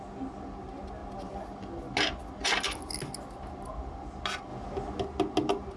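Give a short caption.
Small metal clinks and taps of a screwdriver and a small screw being handled and set down on a wooden tabletop.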